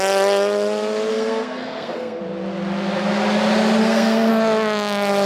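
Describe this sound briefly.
Subaru WRX STI rally car's turbocharged flat-four engine revving hard through the gears as it passes by several times at speed.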